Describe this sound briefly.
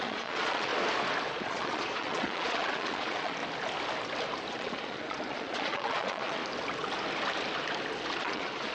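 Swimming-pool water splashing and streaming in uneven swells as a swimmer is helped out of the pool.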